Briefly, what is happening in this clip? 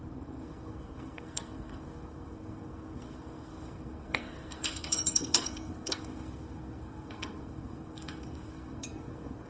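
Wrenches clicking and clinking on the valve adjuster of a 1949 Harley-Davidson panhead engine as the valve clearance is reset.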